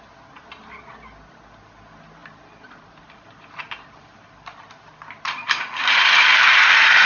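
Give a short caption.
Battery-powered toy locomotive running on plastic track: the steady whirring rattle of its small motor and plastic gears.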